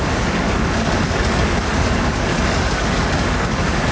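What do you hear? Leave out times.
Steady deep rumble inside the cab of a moving Class 47 diesel locomotive: its Sulzer V12 engine running, together with the wheels on the rails.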